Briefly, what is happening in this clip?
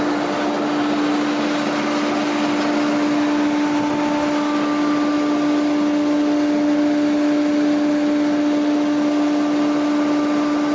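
JAROMA DSMC 60 thickness planer running with no board in it: its motor and cutterhead make a steady whine over a rushing hiss.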